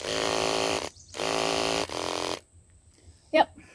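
Electric horse clippers switched on twice, each time running with a steady motor hum for about a second, their blades freshly oiled after seizing up and running slow.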